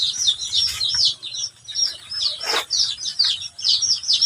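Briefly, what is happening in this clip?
A large brood of young chicks peeping.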